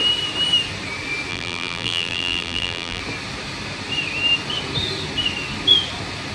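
A person whistling softly through pursed lips, a wandering tune in two phrases with a short pause about halfway, over faint steady hiss.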